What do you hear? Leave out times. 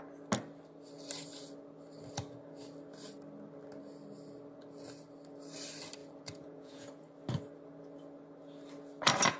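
Moringa (malunggay) leaves being picked off their stems by hand into a stainless steel colander: scattered small snaps and ticks over a steady hum. Earlier, clicks and rustles of handling food, with a short louder rustle just before the leaf-picking starts.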